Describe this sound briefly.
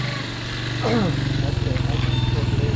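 Small motorcycle engine running at low revs under load.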